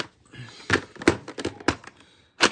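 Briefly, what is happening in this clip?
Plastic clamshell VHS case being handled and opened: a run of sharp plastic clicks and snaps in uneven clusters.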